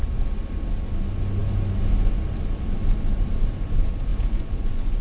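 Road noise heard from inside a moving car's cabin: a steady low rumble of engine and tyres.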